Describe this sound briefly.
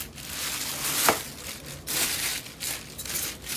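A knife scraping the scales off a whole fish in a run of short, irregular rasping strokes, with the plastic sheet under the fish crinkling.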